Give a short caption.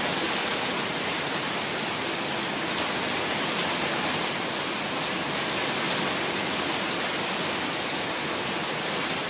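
Heavy-rain runoff gushing up in a thick jet and pouring over a concrete ledge into a flooded channel.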